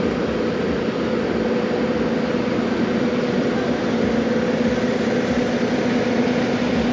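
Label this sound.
machinery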